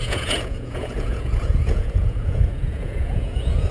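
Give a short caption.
Traxxas radio-controlled trucks driving laps past the camera: about five passes, each a high motor whine that swells and fades, over a steady low rumble.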